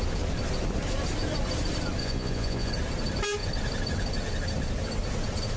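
Steady road and engine rumble heard inside a moving vehicle on a highway, with one short horn toot a little past halfway.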